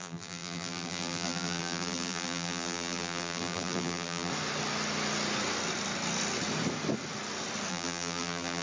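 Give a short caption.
Miller Bobcat 250 NT welder/generator's 20 hp engine, its carburetor freshly cleaned, starting and running.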